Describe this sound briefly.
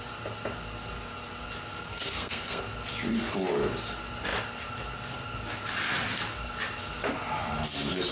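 Steel rods and tools clanking on a steel welding table.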